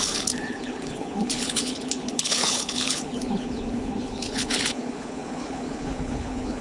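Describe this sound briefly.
Cooked freshwater clams being ladled from a pot into a stainless steel bowl: the shells clink and rattle against each other and the metal in several short bursts.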